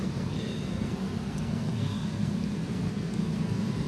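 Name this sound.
vehicle engine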